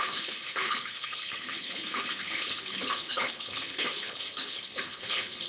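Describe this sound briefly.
Cashew nuts and whole spices frying in hot oil in an aluminium pressure cooker: a steady crackling sizzle. Through it come many short clicks and scrapes as a slotted metal spatula stirs against the pan.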